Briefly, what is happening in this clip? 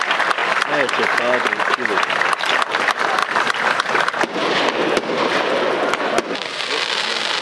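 Crowd applauding, with sharp cracks of firecrackers going off and voices among the crowd.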